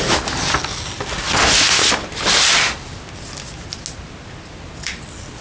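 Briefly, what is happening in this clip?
Masking tape and a stencil sheet being peeled off a freshly spray-painted part.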